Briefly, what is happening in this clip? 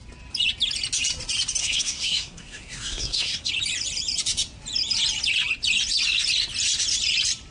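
A flock of budgerigars chattering: many overlapping high-pitched chirps and warbles in busy bursts, with a few brief lulls.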